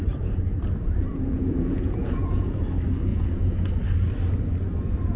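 Steady low rumble of outdoor city ambience, with a few faint footsteps on paving.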